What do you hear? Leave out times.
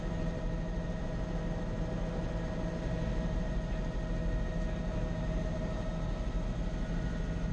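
Helicopter in flight, heard from inside the cabin: a loud, steady drone of engine and rotor with a high whine running through it.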